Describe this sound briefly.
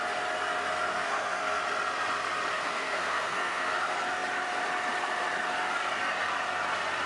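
A small boat's motor running steadily with a constant whine, over the rush of water and wind as the boat moves along the river.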